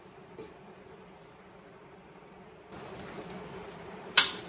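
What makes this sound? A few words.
hammer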